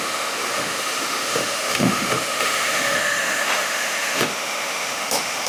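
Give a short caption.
Tomy Omedetabot battery toy robot running, a steady mechanical whir from its small motor and gears as it moves about.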